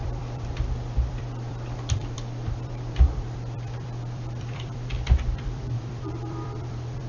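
Computer keyboard being typed on: irregular, scattered key clicks and thumps over a steady low hum.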